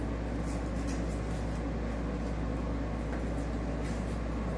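Steady low background hum of a small room, with a few faint rustles as the fabric seat cover is handled and pressed down.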